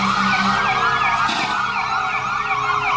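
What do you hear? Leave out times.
Several emergency sirens sounding at once from parading fire trucks: fast yelping sweeps and slower rising-and-falling wails overlap throughout, with a few steady held tones mixed in.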